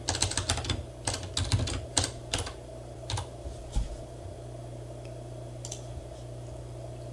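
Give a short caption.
Typing on a computer keyboard.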